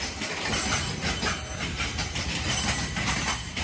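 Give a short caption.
Mixed freight cars of a CSX manifest train rolling past: a steady rumble of steel wheels on rail, with rapid clicking as the wheels cross rail joints.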